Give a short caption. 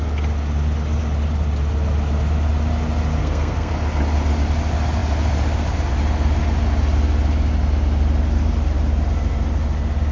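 Diesel engine of a Hyundai 1400W-7 wheeled excavator running steadily under working load as it digs and loads soil, a deep, even drone.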